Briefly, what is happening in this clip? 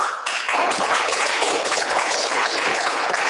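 Audience applauding.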